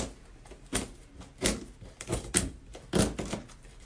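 Craft knife (X-Acto blade) slicing through stretched canvas along the edge of a wooden stretcher frame: about six short, scratchy cuts at irregular intervals.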